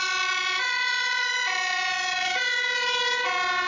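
Dutch fire engine's two-tone siren, switching back and forth between a higher and a lower note a little under once a second.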